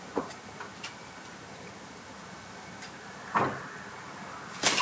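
A house of playing cards collapsing: a quick clatter of many cards slapping down onto each other and the carpet near the end, with a single short thud about a second before.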